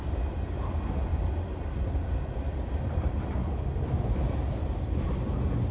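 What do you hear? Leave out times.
Freight train cars (covered hoppers, coil cars and a flatcar) rolling past on the near track: a steady low rumble with irregular clicks of steel wheels over the rail joints.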